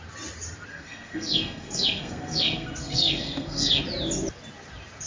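A songbird chirping: a quick run of high chirps, each sweeping down in pitch, several a second, over a low rumbling noise that cuts off near the end.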